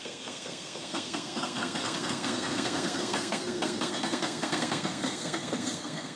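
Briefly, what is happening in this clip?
JR Freight EH200 two-section electric locomotive running light past at close range.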